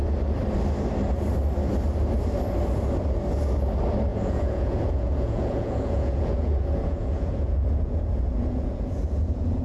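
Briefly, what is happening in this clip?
MTR Tung Chung Line electric train pulling out of the station. Its motor whine rises in pitch as it starts to accelerate.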